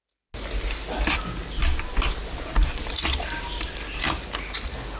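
Wet eating sounds begin about half a second in: fingers squishing and mixing rice with curry gravy on a steel plate, with irregular sharp smacks and clicks.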